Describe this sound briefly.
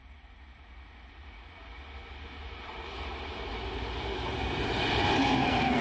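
Electric-hauled Indian Railways express passenger train passing at speed.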